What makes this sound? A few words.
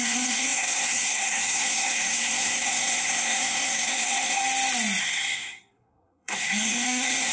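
spice grinder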